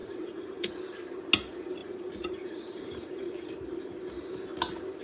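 Table knife clicking against a ceramic plate as it cuts through a banana: a few sharp clicks, the loudest about one and a half seconds in, over a steady low hum.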